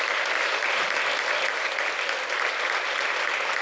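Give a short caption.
A large audience giving a standing ovation: many people clapping together, sustained and without a pause.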